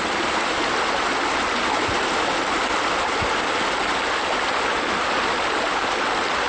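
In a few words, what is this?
water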